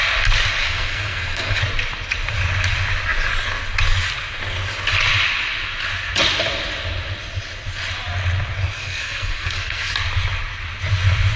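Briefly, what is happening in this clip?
Hockey skates scraping and carving on ice in repeated swishes, with several sharp clacks of sticks and puck, over a low rumble.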